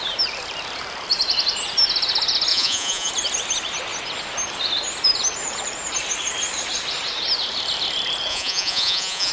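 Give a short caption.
Several songbirds singing at once, a dense mix of high chirps and short rapid trills that overlap continuously.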